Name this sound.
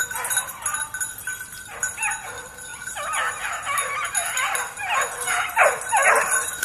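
hound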